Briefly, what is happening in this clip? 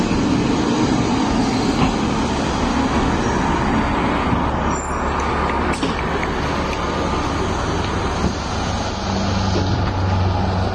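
Kominato Railway diesel railcar pulling into the platform and stopping, its engine running.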